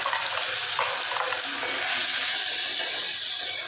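Wet onion, garlic and green chilli paste sizzling as it hits hot oil in an aluminium pot and is stirred in with a spoon, with a few sharp clicks in the first second or so. This is the start of frying the curry masala.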